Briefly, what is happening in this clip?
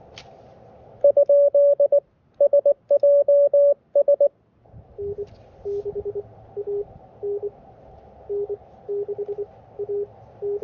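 Morse code from an mcHF QRP transceiver: the operator's own sending as a loud, high keyed sidetone beep, with the receiver hiss cut out while transmitting. Between the two stretches of sending, a fainter, lower-pitched morse signal comes in over the band hiss.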